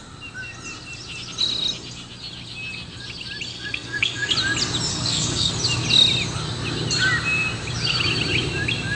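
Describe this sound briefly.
Many songbirds singing at once: overlapping chirps, trills and whistles, growing louder, over a low steady hum.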